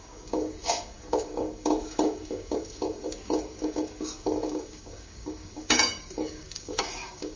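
A utensil spreading potato masala over a dosa on a dosa tawa: a quick run of short scraping strokes, about three a second, with a few sharp clicks of the utensil against the pan, the loudest about five and a half seconds in. The strokes stop shortly before the end.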